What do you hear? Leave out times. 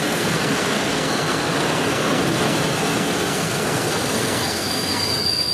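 PKP Intercity passenger train, hauled by a Class EU07 electric locomotive, rolling into the platform with its wheels and coaches rumbling past.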